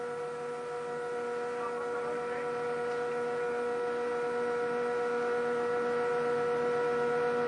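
A boat's machinery running with a steady, even-pitched whining hum that grows slowly louder.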